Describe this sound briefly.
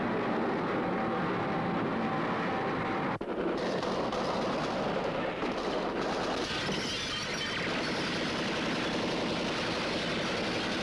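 Jet engine noise of a B-52 bomber in flight, loud and continuous.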